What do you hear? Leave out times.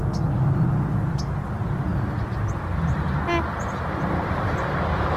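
Outdoor ambience.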